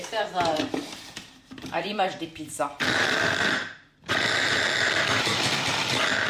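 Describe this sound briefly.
Electric food chopper run in three short pulses, each starting and stopping abruptly, as bell peppers are chopped coarsely in its bowl.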